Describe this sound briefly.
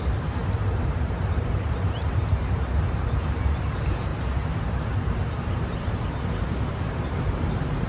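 Two-car Uerdingen railbus with underfloor diesel engines, running steadily as it passes.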